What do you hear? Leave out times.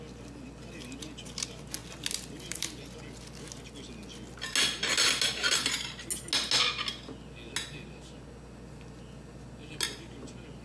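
Metal chopsticks clicking against a stainless steel colander while crisp lettuce leaves rustle as they are picked out.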